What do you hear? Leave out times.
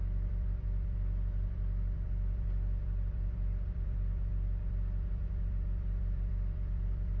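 Steady low engine rumble of a double-decker bus heard from inside the cabin.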